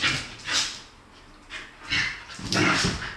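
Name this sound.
dog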